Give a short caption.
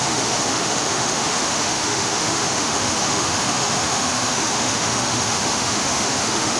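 Multi-head computerized embroidery machines running together, a steady, even mechanical noise with no separate strokes standing out.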